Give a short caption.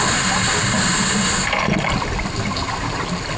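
Scuba breathing through a demand regulator: each breath draws a short hiss of air, and the exhale is a bubbling rush of escaping bubbles.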